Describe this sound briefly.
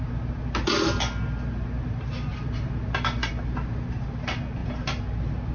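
Scattered clicks and clattering knocks of kitchen accessories being handled and taken out below the camera.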